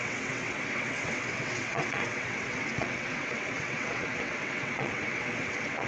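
Butter melting in a hot white nonstick frying pan, sizzling with a steady hiss as it starts to bubble. It is broken by several sharp pops, the loudest pair about one and a half seconds in.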